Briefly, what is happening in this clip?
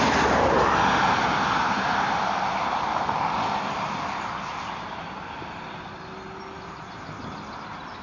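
A van passing close by.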